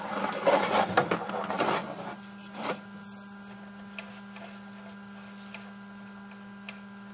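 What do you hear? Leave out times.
Sewer inspection camera rig humming steadily while its push cable is drawn back out of the pipe.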